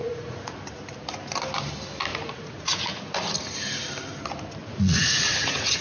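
Sheets of paper being handled and shuffled, with light rustles and small clicks, and a louder rustling burst about four and a half seconds in.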